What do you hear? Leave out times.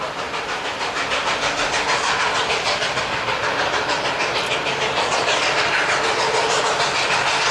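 Durango & Silverton K-28 class 2-8-2 steam locomotive 473 working hard with a train, its exhaust beats growing steadily louder as it approaches.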